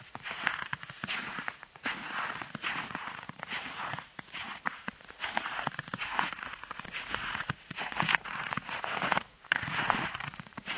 Crispy snow footsteps-01
Steps on crisp snow on a quiet night outside the city. Stereo.
crisp, crunch, foot, footstep, footsteps, quiet, slow, snow, sound-design, step, steps, walk, walking